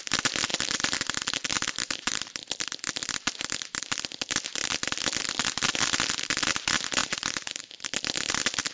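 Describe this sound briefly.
Imperial Dragon Monarch Butterfly 1.4G fountain firework burning, spraying sparks with a dense hiss and crackle.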